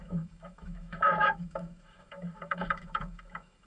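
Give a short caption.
Sounds aboard a small fishing boat on the water: a steady low hum with repeated knocks and clatter from gear being handled on deck.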